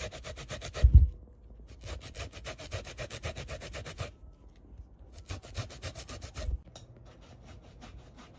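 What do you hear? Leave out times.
Orange peel being zested on a fine stainless-steel rasp grater.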